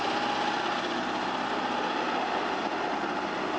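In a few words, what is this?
backhoe engine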